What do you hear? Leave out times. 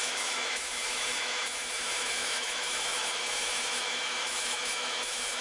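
Compressed-air gravity-feed spray gun hissing steadily as it sprays metallic basecoat paint, with short breaks in the hiss. The sound shifts in character a few times along the way.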